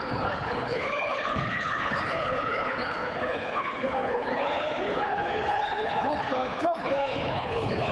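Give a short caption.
A basketball bouncing on a hardwood gym floor during play, under a steady din of overlapping voices from players, benches and spectators in a large echoing gym.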